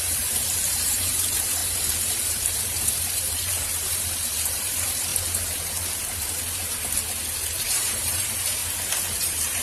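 Oil and spice paste sizzling steadily in a frying pan as pieces of fried hilsa are laid in, over a low steady hum.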